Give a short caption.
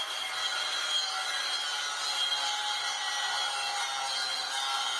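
Angle grinder cutting through the steel end cap of a propane forge, the disc grinding and ringing against the metal. A few light knocks come first.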